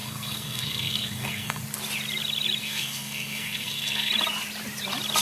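Bird calling: a short, rapid, high trill repeated about four times, with a faint low steady hum underneath.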